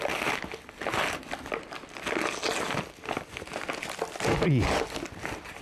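Plastic postal mailer bag being cut with a small knife and pulled open, its taped plastic crinkling and rustling in repeated bursts. About four and a half seconds in there is a short wordless voice sound that falls in pitch.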